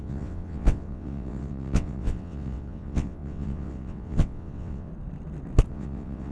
Commonwealth Avenue, Boston, MA, USA - USA Luggage Bag Drag 3
Recorded as part of the 'Put The Needle On The Record' project by Laurence Colbert in 2019.